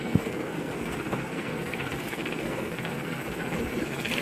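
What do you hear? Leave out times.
Spoon flow-wrapping packing machine running.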